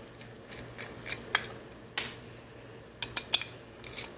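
Small screwdriver clicking and scraping against a screw head and the plastic camera housing while a circuit-board screw is worked loose: irregular sharp clicks, several in quick succession about a second in and again after three seconds.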